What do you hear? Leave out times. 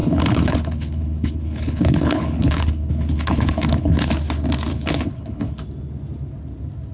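A dry, grey powdery block crumbled and crushed between bare hands into a plastic tub.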